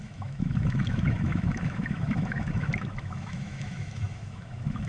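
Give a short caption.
Underwater sound of scuba diving.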